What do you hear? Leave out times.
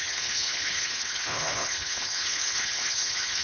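Chicken thighs sizzling steadily in hot butter and olive oil in a stainless steel pan as they are turned over with metal tongs. A few brief scrapes and clinks of the tongs against the pan sound over the frying hiss.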